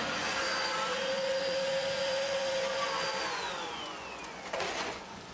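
Upright vacuum cleaner running with a steady motor whine, then switched off about three and a half seconds in, its pitch falling as the motor winds down. A brief knock comes near the end.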